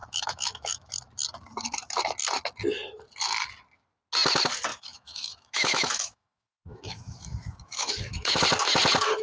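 Airsoft high-capacity magazines being wound by their thumb wheels, a run of ratchet clicks, then airsoft guns firing on full auto: a short burst about four and a half seconds in, another about five and a half seconds in, and a longer burst from about eight and a half seconds in.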